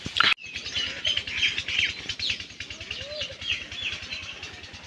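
Small birds chirping in many short, high calls, scattered and overlapping.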